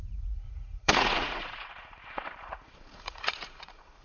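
A single shot from a Bergara custom rifle in .338 Winchester Magnum, about a second in, its sharp report echoing and fading over about a second. A few faint clicks follow.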